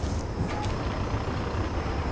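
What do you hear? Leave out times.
Steady low rumble of distant city traffic, with a faint thin high tone running through it.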